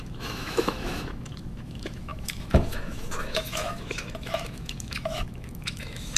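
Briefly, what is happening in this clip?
Close-miked mukbang eating of spicy instant ramen noodles in broth: several short, loud slurps of noodles spread through, with wet chewing between them.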